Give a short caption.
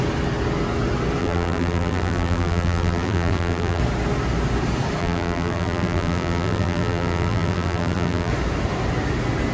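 Steady drone of industrial machinery running under power, with a faint even hum tone running through it.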